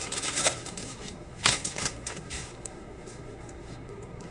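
A foil wrapper of a Topps Stadium Club baseball card pack is torn open with a crackling rip for about a second. A second brief rustle follows about one and a half seconds in as the cards are pulled out, then there is quieter handling of the cards.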